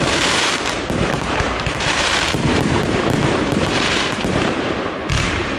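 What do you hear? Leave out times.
Aerial fireworks display: a rapid, continuous barrage of shell bursts and crackling.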